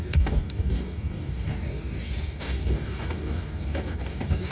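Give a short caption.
Hands handling baseball trading cards on a tabletop.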